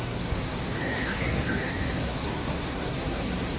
Soundscapes > Nature
20250418 17h02-18h00 - Gergueil forest chemin de boeuf
Subject : One of a few recordings from 10h37 on Friday 2025 04 18, to 03h00 the Saturday. Date YMD : 2025 04 18 Location : Gergueil France. "Chemin de boeuf". GPS = 47.23807497866109, 4.801344050359528 ish. Hardware : Zoom H2n MS mode (decoded in post) Added wind-cover. Weather : Half cloudy, little to no wind until late evening where a small breeze picked up. Processing : Trimmed and Normalized in Audacity.
spring, birds, nature, ambience, April, H2N, 21410, Cote-dor, ambiance, Forest, MS, France, Mid-side, Zoom-H2N, field-recording, Gergueil, forret, Rural, windless, country-side